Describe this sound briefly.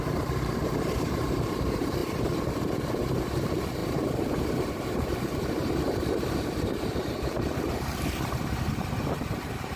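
Motorcycle riding along a road, heard from the back seat: engine running under heavy wind noise on the microphone.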